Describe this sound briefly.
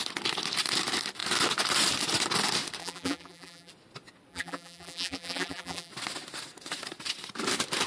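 Unboxing handling noise: a clear plastic parts bag crinkling and paper instruction leaflets rustling, in irregular spells with brief pauses.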